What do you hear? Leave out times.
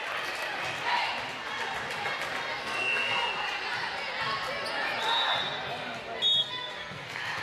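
Volleyball play in a gymnasium: the ball being struck and bouncing, the hits echoing around the large hall, with players calling and people talking throughout.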